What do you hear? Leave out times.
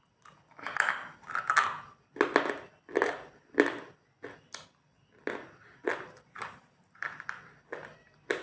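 Close-up crunching of a hard, brittle white stick being bitten and chewed. A couple of small clicks come first.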